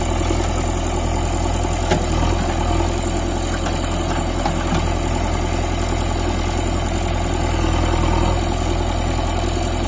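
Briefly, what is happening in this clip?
JCB 3DX backhoe loader's diesel engine running steadily while its backhoe arm digs soil.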